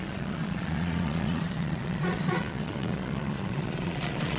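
Steady road traffic noise: vehicle engines running with a low hum, over a general street din.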